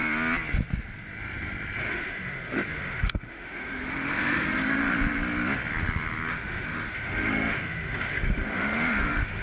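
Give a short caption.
2009 Kawasaki KX250F's four-stroke single-cylinder engine under hard riding, its pitch repeatedly rising and falling as the throttle is worked. Sharp knocks from bumps and landings come through several times.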